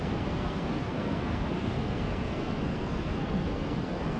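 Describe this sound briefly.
Ocean surf breaking and washing up a beach in a steady rush of noise, with wind buffeting the microphone.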